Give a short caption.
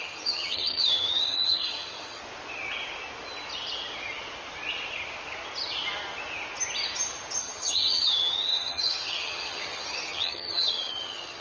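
Songbirds singing.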